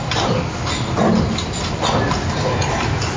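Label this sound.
rooster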